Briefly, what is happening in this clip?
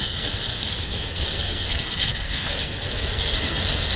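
Riding noise from a scooter on the move, picked up by a GoPro: a steady low rumble of wind and road noise with the running motor underneath.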